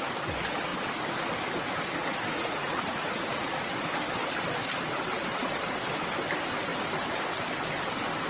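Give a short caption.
Shallow rocky stream flowing: a steady, even rush of water, with a few faint knocks now and then.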